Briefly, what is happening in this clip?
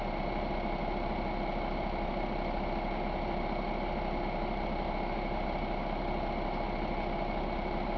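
2013 Cummins ISX15 inline-six diesel engine idling steadily, a low pulsing rumble with a steady whine over it.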